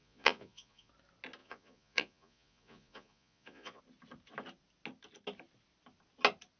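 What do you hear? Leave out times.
Steel spanners turning the nuts and bolts that hold a cast-iron pillow-block bearing to the drum sander's frame.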